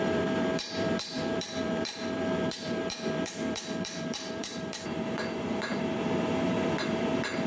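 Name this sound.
hammer on anvil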